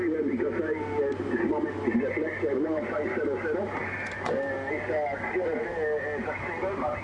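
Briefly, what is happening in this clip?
Single-sideband voice from the other station on the 40-metre band, received on a Yaesu FTDX5000 transceiver: continuous thin, narrow-band speech over band noise.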